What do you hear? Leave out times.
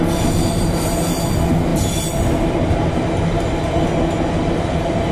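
Freight train wagons rolling steadily past at close range: a continuous rumble of steel wheels on the rails.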